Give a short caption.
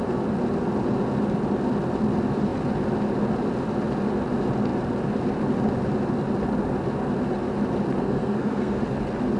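A car driving.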